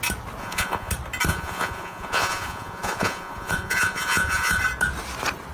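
Wooden asphalt shoes strapped over work boots knocking and clacking as they step on fresh, loose asphalt, pressing it down before rolling. The knocks come in a quick, irregular run, a few with a short metallic ring about three and a half to four and a half seconds in.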